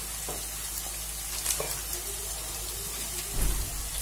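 Sliced onions and spices frying in oil in a kadai, a steady soft sizzle with a few faint crackles. A dull thump about three and a half seconds in.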